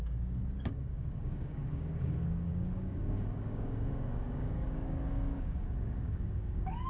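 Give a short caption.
Ambulance engine and road noise heard from inside the cab, the engine climbing in pitch as it accelerates.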